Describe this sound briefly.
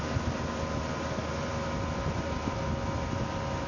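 Motorboat engine running steadily while towing at speed, with wind buffeting the microphone.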